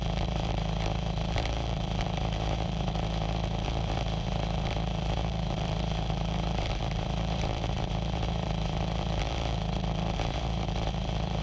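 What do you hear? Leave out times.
Motorized outrigger boat's engine running steadily at cruising speed, with the hiss of spray off the hull.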